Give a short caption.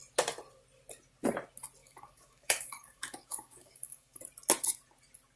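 Plastic shrink-wrap on a trading-card pack crinkling and crackling as it is handled and worked open, in short irregular crackles with a few sharper clicks.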